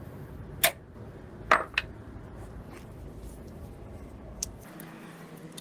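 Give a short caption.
Metal clicks and clinks of an Allen key working a brake caliper's mounting bolt.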